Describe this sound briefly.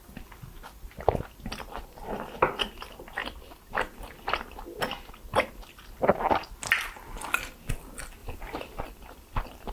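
Biting and chewing of crisp croffles (croissant waffles): repeated crackly crunches with chewing in between.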